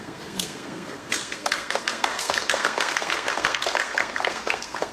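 An audience applauding, with the separate claps clearly heard. It starts about a second in and dies away near the end.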